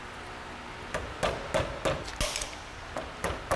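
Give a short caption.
A small hammer tapping on the steel band clamp of a CV axle boot.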